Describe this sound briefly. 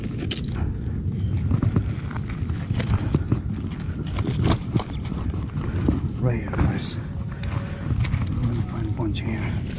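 Stones and pebbles on a rocky shore knocking and clattering as rocks are turned over by hand, in scattered sharp clacks over a steady low background rumble.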